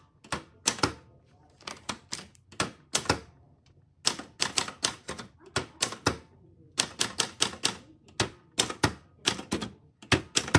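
Olympia portable manual typewriter being typed on: quick runs of sharp key strikes, a word's worth at a time, with short pauses between.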